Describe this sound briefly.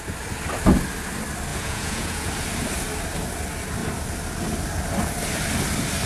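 Steam locomotive hauling a train of coaches along the line.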